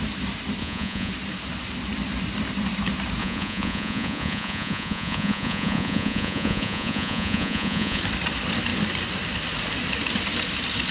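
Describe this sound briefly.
Model railroad freight cars rolling past on the track.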